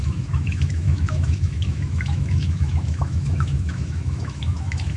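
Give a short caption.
Rain falling on a fish pond's surface, the drops landing as scattered, irregular drips over a steady low rumble.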